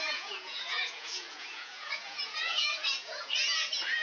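Many children's voices talking and calling out at once, high-pitched and overlapping, with one louder shout near the end.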